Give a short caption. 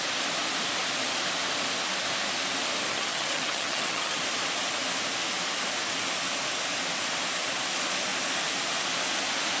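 Tiered waterfall pouring over rock ledges.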